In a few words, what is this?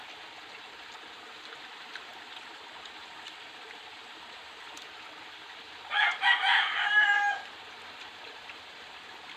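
rooster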